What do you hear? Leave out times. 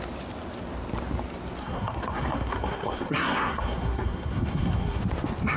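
Close handling noise of a climber moving on rock, picked up by a body-worn camera: scattered clicks and taps of hands and shoes on the limestone.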